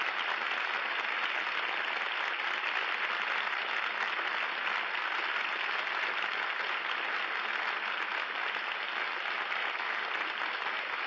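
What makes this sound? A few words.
audience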